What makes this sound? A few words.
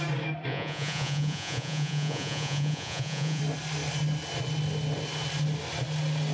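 chainsaw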